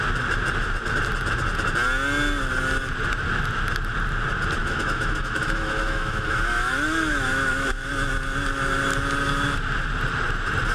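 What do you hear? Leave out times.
Yamaha Banshee's 350 cc twin-cylinder two-stroke engine on Toomey T5 expansion-chamber pipes, running hard under way. Its pitch climbs, holds and drops back over and over as the throttle is worked.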